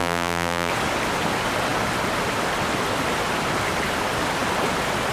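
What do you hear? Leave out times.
Rushing river water over rocks.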